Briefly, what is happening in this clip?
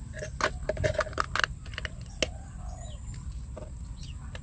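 Chickens clucking, with a rooster crowing, over scattered sharp clicks and knocks from handling food.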